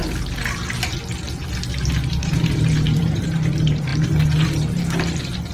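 Hot oil in a frying pan crackling and sizzling around pieces of fried tofu as they are lifted out with metal tongs, the burner just switched off.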